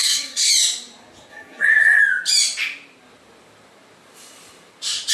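African grey parrot calling in three bouts: harsh squawks mixed with short whistles at the start, a rising-then-falling whistle followed by squawks a little after one and a half seconds in, and a brief squawk near the end.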